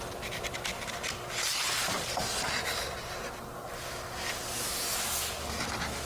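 Rustling and soft scrapes of the paper pages of an old printed booklet as they are handled and turned by hand, with a few light taps.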